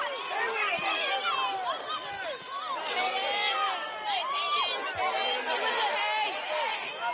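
A crowd of spectators and players shouting and cheering at once, many voices overlapping continuously with no single voice standing out.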